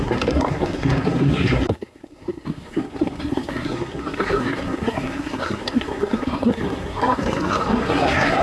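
Wind buffeting the microphone on a moving motorcycle, with road and traffic noise beneath it. A sharp click comes about one and a half seconds in, followed by about a second of near quiet before the rushing noise returns.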